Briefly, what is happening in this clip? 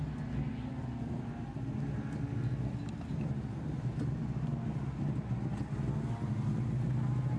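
Rally car engine running and being lightly revved, its pitch rising and falling; the source is most likely the Subaru Impreza's flat-four.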